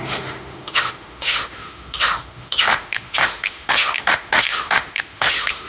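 Metal spoon stirring and scraping a thick mixture of grated santol and coconut milk in a metal pan. The strokes are sparse at first, then come about four a second from about halfway through.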